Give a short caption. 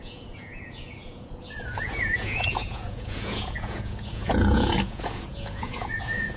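Small birds chirping in short rising and falling calls.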